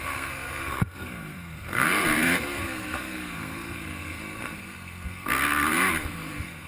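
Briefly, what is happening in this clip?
Suzuki dirt bike engine revving up and dropping off again and again as the bike is ridden around a dirt track, with scattered sharp knocks and clatter from the bumps.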